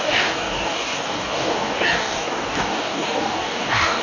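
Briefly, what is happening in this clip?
Steady rush of moving water.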